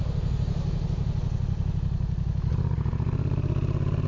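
A Yamaha XSR 700's parallel-twin engine runs at low, steady revs while the motorcycle is being ridden.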